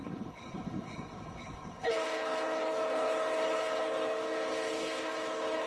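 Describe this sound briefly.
Leslie RS3L three-chime air horns on EMD SD60I freight locomotives sounding three blasts.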